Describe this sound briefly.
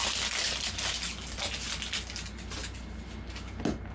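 Plastic blind-box capsules and their wrapping being handled and worked open.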